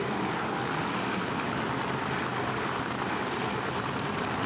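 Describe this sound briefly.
Vintage front-engine nitro dragster engines cackling at a loud idle, their revs rising and falling now and then.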